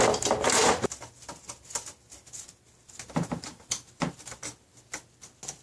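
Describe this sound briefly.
Plastic engine cover being set back in place over the engine.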